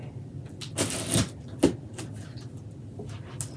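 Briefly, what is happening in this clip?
Clear packing tape being ripped off a cardboard shipping box and the cardboard flaps pulled open and handled: a series of short, sharp rips and scrapes.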